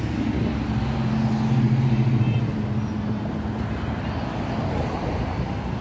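Classic cars driving past one after another, their engines giving a steady low hum that is loudest about two seconds in, then an even rumble of engines and tyres on the road.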